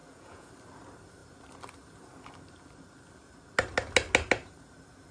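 A wooden spatula stirs milk and grated carrot in a metal pan, faintly. Near the end comes a quick run of sharp clacks against the pan.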